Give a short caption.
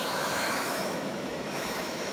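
Turbine engine of a JTM 1.7 m Viper model jet at high power on its takeoff run. A high whine climbs in pitch early on.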